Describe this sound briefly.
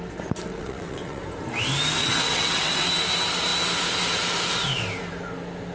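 Train restroom fixtures in turn.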